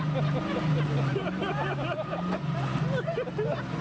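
A vehicle engine running steadily, under several people talking indistinctly.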